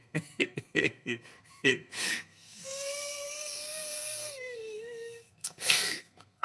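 A man sobbing: short gasping breaths, then a long wavering whimper that dips in pitch near its end, followed by two noisy breaths.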